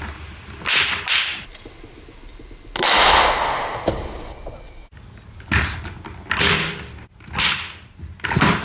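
A homemade LEGO combustion engine being fired by electric-swatter sparks. Sharp crackling snaps come in pairs early on and then about once a second near the end. About three seconds in, the fuel in the cylinder goes off with a loud pop and a hiss that fades over a second or so.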